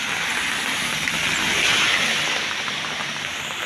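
Steady rushing hiss of heavy rain and flowing floodwater, swelling slightly about two seconds in.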